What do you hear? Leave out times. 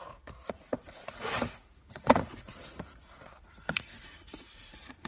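Cardboard eyelash boxes being handled, slid off a stack and one opened: scraping and rustling with sharp taps and clicks.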